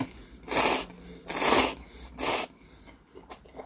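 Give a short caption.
Eating ramen with wooden chopsticks.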